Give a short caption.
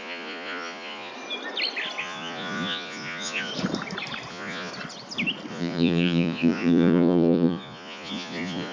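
Several wild birds chirping and singing in short, overlapping phrases, with runs of very high, thin pips.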